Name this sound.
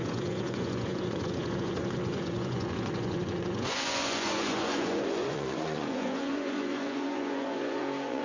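drag motorcycle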